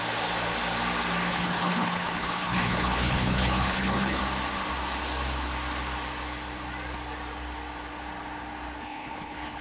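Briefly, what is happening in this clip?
Outdoor ambience with a car passing.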